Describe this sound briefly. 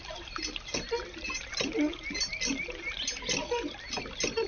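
A thin stream of water pouring steadily into a shallow pool of water, splashing as it lands.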